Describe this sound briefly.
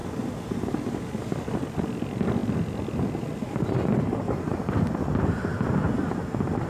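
Fireworks display going off: a dense, uneven run of overlapping bangs and crackle.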